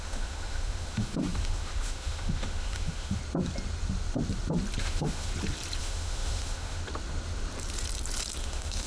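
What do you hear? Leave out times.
Water pouring from a plastic jug onto loose forest soil, splashing and trickling steadily, with short glugs from the jug now and then.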